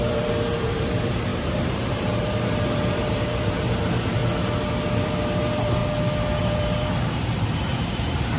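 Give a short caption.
Haas TM-1 CNC toolroom mill running under power, a steady mechanical hum with a faint whine.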